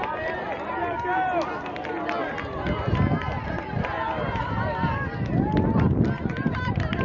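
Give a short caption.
Several voices of trackside spectators overlapping, calling out and talking at once.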